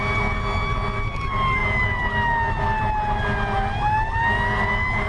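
Fire truck siren heard from inside the cab while the truck drives: one steady tone that sags in pitch around the middle and climbs back up, over the low rumble of the engine and tyres.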